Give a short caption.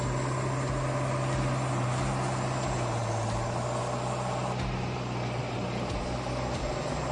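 Farm tractor's diesel engine running steadily while its front loader pushes and scoops gravel, the engine note dipping slightly now and then.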